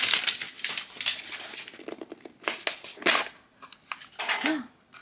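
Red plastic toy capsule being pried open by hand: rustling and crinkling, then a series of sharp plastic clicks and snaps as the lid is worked loose.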